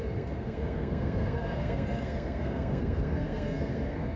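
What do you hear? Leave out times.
Double-stack container freight train rolling past at close range: a steady rumble of steel wheels on the rails.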